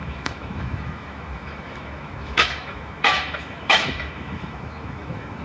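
Three sharp knocks evenly spaced under a second apart, after a single faint click, over a steady low outdoor rumble.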